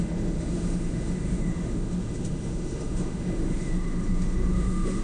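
Interior of a LAZ E301D1 trolleybus under way: steady low rumble of the ride, with thin steady electric whines from the drive and a faint whine that sets in about three and a half seconds in and slowly rises in pitch.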